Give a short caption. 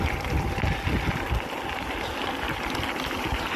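Ebike tyres rolling over a gravel road, with a low rumble of wind on the microphone and a few sharp clicks scattered through.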